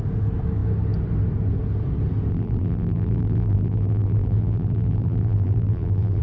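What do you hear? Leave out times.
Bow-mounted electric trolling motor running with a steady low hum.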